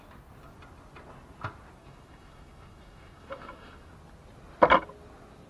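A few light clicks and knocks from handling a plastic oil-filling syringe and its hose at a transfer case filler hole. The loudest is a sharp double clack a little past four and a half seconds in, with a brief ring after it.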